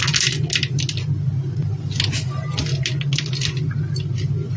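A metal spoon stirring boiled split chickpeas and fried peanuts on a plate: scattered light clicks and scrapes of spoon on plate, loudest near the start, over a steady low hum.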